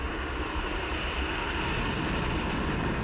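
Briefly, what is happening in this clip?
Airflow rushing over the camera microphone in paraglider flight.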